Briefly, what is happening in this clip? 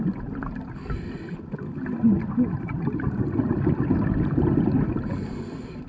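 Scuba diver breathing through a regulator underwater: a short hiss on each inhale.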